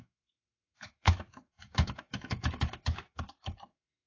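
Typing on a Commodore 64 keyboard: one keystroke, then after a short pause a quick run of about a dozen keystrokes as a command is typed in.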